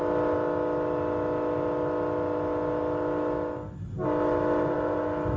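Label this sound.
train horn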